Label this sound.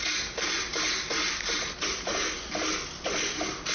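RC airplane motor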